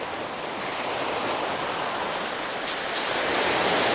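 Sea surf washing onto the shore as a steady rush of noise, swelling slightly towards the end, with a few brief crisp clicks in the last second.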